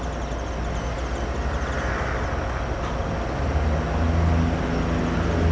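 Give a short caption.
Steady low outdoor background.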